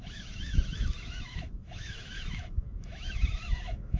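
Spinning reel whirring in repeated spells about a second long, each with a wavering high whine, as a big pickerel pulls against the bent rod.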